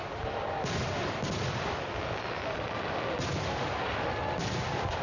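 Aerial fireworks shells bursting overhead, about four loud bangs spread unevenly through the display.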